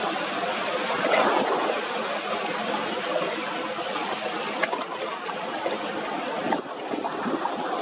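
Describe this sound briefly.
Sea surf washing and breaking, a steady rush of water with a few brief louder surges.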